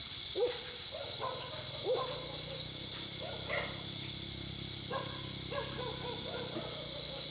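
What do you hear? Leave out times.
A steady, high-pitched insect drone with many short animal calls over it throughout.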